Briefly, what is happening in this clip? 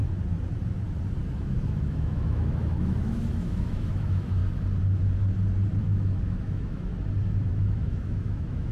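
Steady city street traffic: vehicle engines running and passing, a continuous low hum with slow swells as vehicles go by.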